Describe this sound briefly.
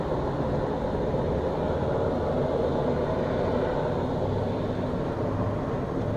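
Fire engine running steadily at high revs, driving the pump that feeds an arcing water stream onto a burning building, with slight swells in level.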